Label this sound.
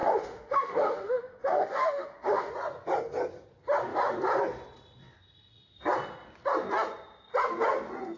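dog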